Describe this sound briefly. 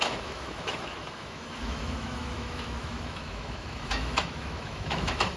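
Heavy earthmoving machines at work: crawler excavator and bulldozer diesel engines running.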